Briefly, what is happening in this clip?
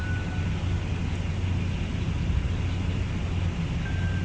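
A steady low rumble.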